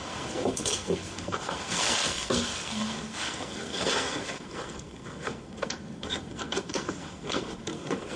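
Handling of an old plastic toy mortar and its tripod stand: scattered light clicks and knocks of plastic parts, with a louder stretch of rustling about one and a half seconds in that ends in a sharp click.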